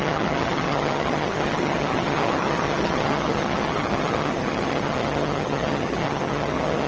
界橋, Chenggong Township - Standing on the rocky shore
sound of the waves, At the seaside, Standing on the rocky shore
Zoom H2n MS+XY